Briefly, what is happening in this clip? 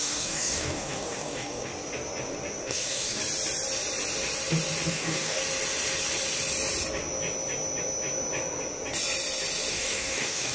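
Grid-cloth (fiberglass mesh) roll cutting machine running with a loud, steady hiss.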